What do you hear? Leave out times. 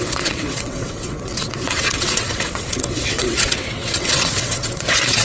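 Paper rustling and crinkling as the pages of a handmade junk journal are turned and handled.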